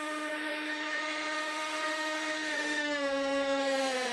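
Feilun FT011 RC speedboat's brushless electric motor running at speed, a steady high-pitched whine over the hiss of the hull and spray. The whine steps down slightly in pitch twice in the last second and a half.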